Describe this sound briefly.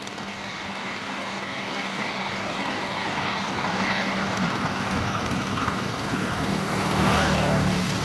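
GE diesel-electric locomotive hauling a passenger train at speed, its engine drone mixed with the rolling noise of the wheels on the rails.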